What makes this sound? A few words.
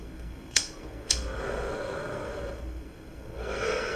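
lighter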